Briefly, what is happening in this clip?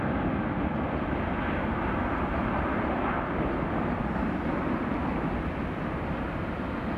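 Airbus A330 twin-engine jet airliner at takeoff thrust: a steady, loud jet roar that eases slightly as the aircraft climbs away.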